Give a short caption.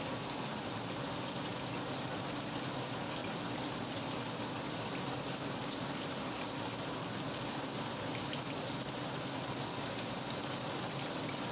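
Kenmore 800 Series washer filling: a steady rush of water pouring into the tub.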